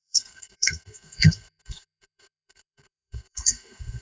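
Four faint computer keyboard keystrokes, spaced irregularly, the third the loudest.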